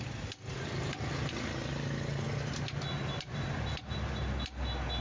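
A hand tube cutter is turned around a copper refrigerant line at a refrigerator compressor to cut it, with a sharp metallic click every half second to a second. A steady low hum runs underneath.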